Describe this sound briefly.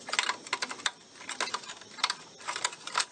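Irregular small metallic clicks and clacks of adjustable pliers gripping and working a fitting under a truck's front end.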